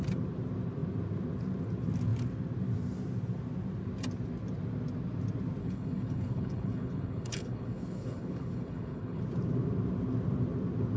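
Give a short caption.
Steady low rumble of a car cruising on an expressway: tyre and engine noise at highway speed.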